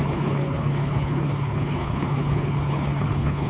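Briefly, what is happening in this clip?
Wirtgen cold milling machine at work, its diesel engine and cutter drum grinding up a concrete deck in a loud, steady din.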